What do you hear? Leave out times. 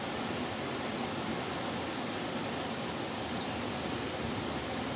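Steady rushing noise that holds an even level throughout, with no separate knocks, tones or voices standing out.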